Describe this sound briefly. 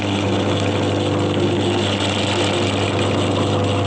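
Sewing machine starting up and running steadily, a continuous motor hum, as it stitches thread around a small mirror piece to fix it onto the fabric.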